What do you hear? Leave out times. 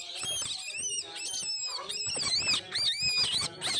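Black baby rabbit, about 25 days old, screaming in fright at being caught and held by hand for the first time.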